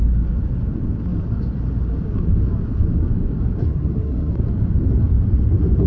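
Enoshima Electric Railway train running on the track, heard from inside the front cab: a steady low rumble of wheels and running gear that grows louder near the end.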